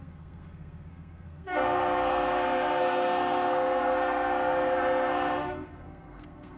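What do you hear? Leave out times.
Ship's horn salute of one long and two short blasts, answered in kind. A fainter, distant horn finishes its salute with two short blasts.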